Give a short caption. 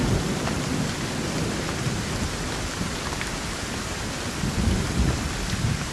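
Thunderstorm: steady hard rain with rolling thunder.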